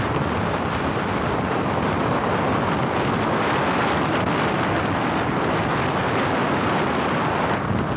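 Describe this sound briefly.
Strong wind rushing over the microphone on top of a vehicle moving at road speed, with the vehicle's running noise underneath.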